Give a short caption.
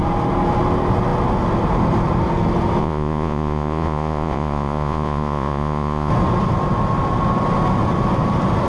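Turbocharged 2.3-litre four-cylinder (K23A1) of a tuned 2007 Acura RDX under full throttle in third gear, heard from inside the cabin, its note climbing slowly and steadily as the SUV accelerates from 60 toward 100 mph, with road and wind noise under it.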